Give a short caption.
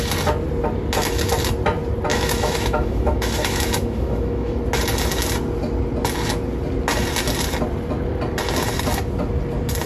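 Electric arc welding on a boat's exhaust pipe.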